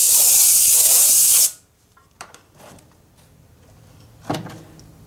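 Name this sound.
air blow gun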